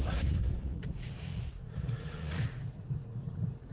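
Car cabin with the diesel engine just switched off: a faint, irregular low rumble and a few soft rustles.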